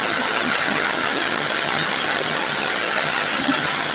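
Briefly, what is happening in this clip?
Shallow rocky stream rushing steadily over boulders.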